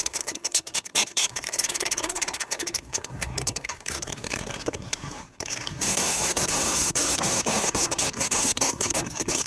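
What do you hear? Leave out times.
Workshop sounds of a stainless steel side bumper being fitted to a truck frame: scattered metal clinks, tool clicks and scraping.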